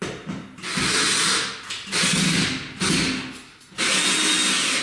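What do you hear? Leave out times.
Electric drill driving self-tapping screws through a steel drywall ceiling profile into wooden ceiling boards.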